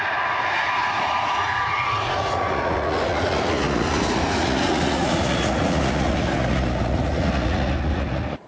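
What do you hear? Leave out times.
Jet airliner engines: first a faint rumble from a Boeing 757 climbing away.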